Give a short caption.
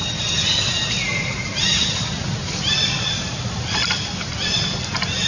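A young long-tailed macaque squeals and shrieks repeatedly in high-pitched cries, some falling in pitch, over a steady low hum.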